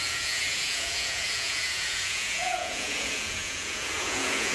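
Steady hissing noise with a low rumble underneath, the general background of an outdoor construction site; two brief faint tones show at the start and about two and a half seconds in.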